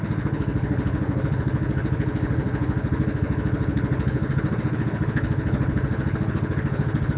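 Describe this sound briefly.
A boat's engine running steadily, an even, unchanging drone.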